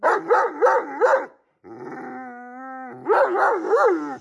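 Great Dane complaining out loud: four quick, pitch-bending woo-woo calls, then a long steady held note, then three more bending calls.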